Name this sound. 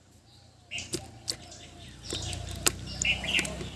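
birds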